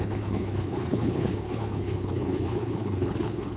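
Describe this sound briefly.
The engine of bus WS65 pulling along under way, heard from inside the bus.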